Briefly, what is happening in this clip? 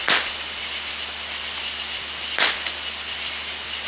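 Consumer fireworks going off.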